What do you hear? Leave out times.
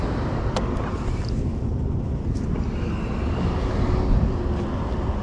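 Steady low rumble of wind buffeting the microphone, with a few faint clicks as hands handle a small fish.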